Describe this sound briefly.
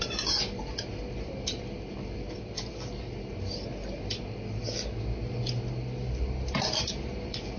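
Scattered light clinks and scrapes of a steel serving spoon against steel bowls and plates.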